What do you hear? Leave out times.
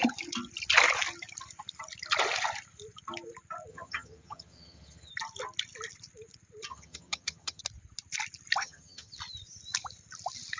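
Shallow pond water splashing, sloshing and dripping as a fishing net is worked through it by hand.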